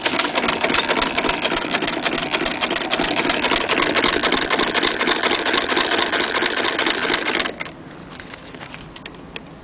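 Hand-cranked 1890 Singer Model 12K sewing machine stitching, with a rapid, even clatter of the needle and feed mechanism. It stops about three-quarters of the way through, leaving only a few faint clicks.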